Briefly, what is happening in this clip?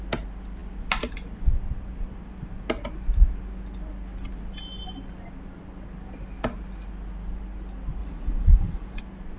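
Computer mouse clicks and keyboard keystrokes, irregular and scattered, while drafting in AutoCAD, over a low steady hum.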